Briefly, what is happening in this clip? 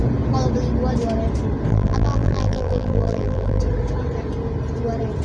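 Road and engine rumble heard inside a car's cabin while it moves slowly in heavy traffic.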